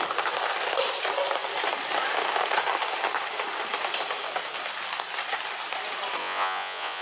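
Rain pattering: a steady hiss of falling drops with many small, sharp drips scattered through it.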